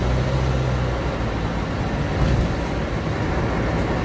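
A car driving at steady speed, heard from inside the cabin: a continuous low engine and road hum.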